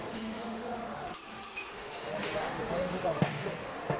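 Background chatter of several voices, with a few ringing clinks of glass or metal about one and a half seconds in and a sharp knock near the end.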